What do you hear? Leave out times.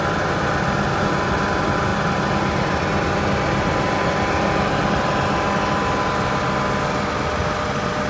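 A New Holland 8970 tractor's six-cylinder diesel engine idling steadily.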